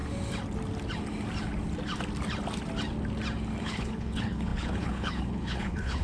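Small waves lapping and slapping against shoreline rocks in quick, irregular splashes, over a steady low hum.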